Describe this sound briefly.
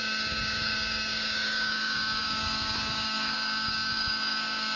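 Nitro glow-engine radio-controlled model helicopter running at a steady high-pitched whine with its rotors turning.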